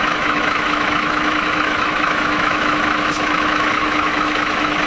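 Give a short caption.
IVECO truck's diesel engine idling steadily.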